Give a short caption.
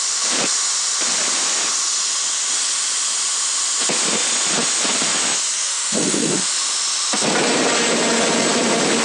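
Angle grinder running, its abrasive disc grinding a steel drill chuck key with a steady hiss that dips and swells as the disc is pressed on and eased off.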